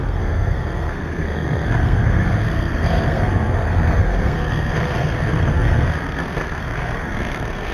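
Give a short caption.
Cabo 40 sportfishing boat running: a steady low engine rumble under the rush of churning white water at the stern, with wind buffeting the microphone.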